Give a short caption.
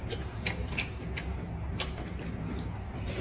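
Noodles being slurped and eaten with chopsticks: several short slurps and clicks.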